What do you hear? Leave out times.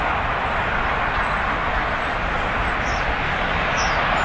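Steam-hauled train, headed by an LNER Gresley A4 Pacific, running at a distance as a steady rushing noise with no clear exhaust beat. Small birds chirp briefly over it several times.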